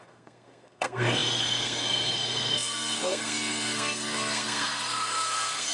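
Table saw switched on about a second in, its motor whine rising quickly to a steady high pitch; from about two and a half seconds in, the blade saws through a glued segmented wooden ring held in a sled jig, splitting it in two.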